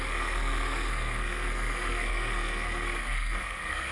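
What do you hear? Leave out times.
Go-kart engine running hard at racing speed, its pitch rising and falling through the corners, with steady wind rush over the onboard microphone.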